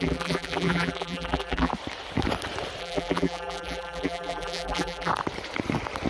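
Shallow brook running fast over a stony bed: a steady rush of water broken by many small, irregular splashes and plops.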